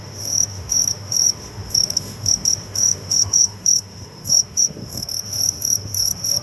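Fighting cricket chirping in short, high, irregular bursts, several a second, while a tickler brushes at it.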